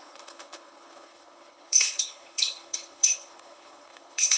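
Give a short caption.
Metal serving spoon and fork clinking against a ceramic plate as curry and a prawn are spooned onto it: a dozen or so sharp clinks in small clusters.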